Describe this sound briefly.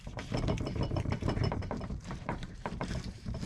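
Carving knife sawing down through a smoked prime rib roast's crusty bark.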